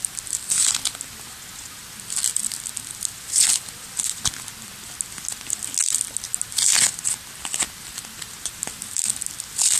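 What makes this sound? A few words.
cracking crust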